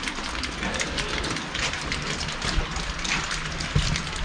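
Water dripping off the edge of a rock overhang: an irregular patter of drops over a steady wash of running water, with a couple of low thumps near the end.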